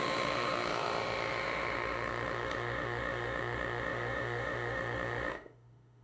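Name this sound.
vacuum sealer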